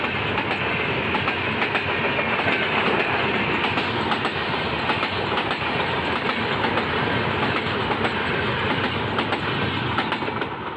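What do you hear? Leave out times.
Express passenger train passing at speed behind a WAP-5 electric locomotive.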